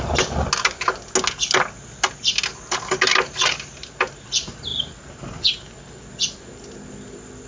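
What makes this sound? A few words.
sparrow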